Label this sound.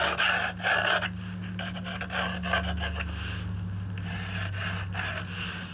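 panting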